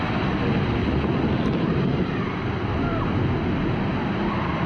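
Water-park lazy-river waterfall pouring down onto riders in inflatable tubes: a loud, steady rush of falling, splashing water.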